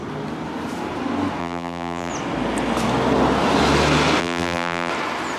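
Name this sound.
car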